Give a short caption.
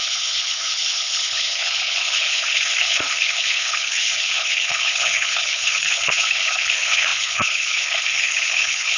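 Chicken pieces frying in hot oil in a wok.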